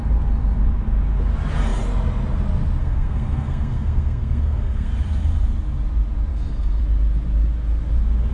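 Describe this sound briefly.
Car driving along a city street in traffic.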